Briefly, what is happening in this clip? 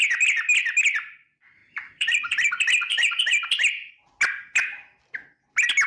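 Yellow-vented bulbul (trucukan) singing.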